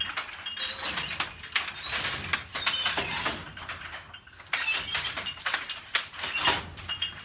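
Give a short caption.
Wooden handloom with a jacquard harness clattering as it is worked: the shuttle shot across by a pull cord and the beater knocked against the cloth.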